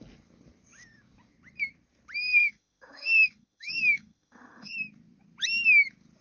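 A young tabby kitten mewing over and over in short, high-pitched calls, each rising then falling, starting about half a second in, as it is handled and lifted from the nest box.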